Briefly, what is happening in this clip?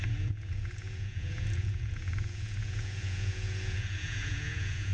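BMW car engine revving up and down again and again while drifting, heard from a camera on the bonnet under a heavy, steady wind rumble.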